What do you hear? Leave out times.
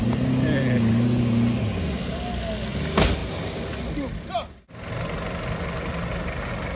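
Off-road 4x4's engine working on the trail.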